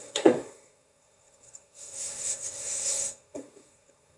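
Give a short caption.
Hands handling a thin sheet of dough on a hard countertop.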